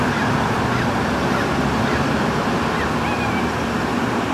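Steady outdoor background noise with a few faint, short bird calls.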